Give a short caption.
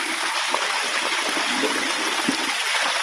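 A stream of water pouring off a rock ledge and splashing.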